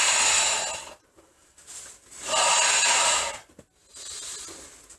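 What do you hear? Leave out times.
Forceful Sanchin-kata breathing by karateka.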